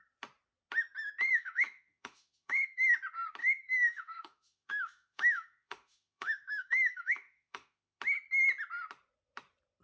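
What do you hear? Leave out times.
Cockatiel singing: phrase after phrase of short, arching whistled notes, broken up by sharp clicks.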